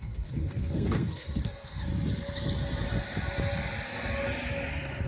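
Wind buffeting a phone microphone outdoors, with scattered handling clicks and a faint steady hum in the second half.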